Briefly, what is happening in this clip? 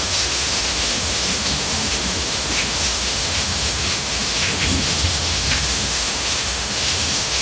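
Steady rain falling.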